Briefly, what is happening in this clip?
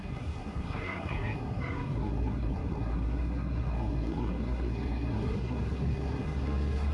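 Auto-rickshaw's small engine running with a steady low rumble as it drives through traffic, with wind and road noise.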